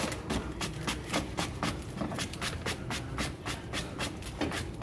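Hands working over a beaver felt western hat, making a run of quick scratchy strokes on the felt, about four a second and unevenly spaced, with one louder stroke near the end.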